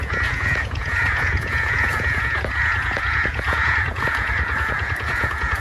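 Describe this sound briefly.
A flock of birds calling and chattering, a faint, continuous wash of many overlapping calls, with light footsteps and a low rumble underneath.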